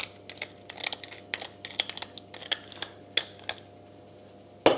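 Hand pepper mill grinding peppercorns: a run of quick, irregular crackling clicks as it is twisted, stopping after about four seconds. A single sharper knock follows near the end.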